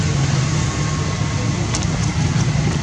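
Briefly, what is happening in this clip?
Steady low hum of an engine running, with a few faint clicks over it.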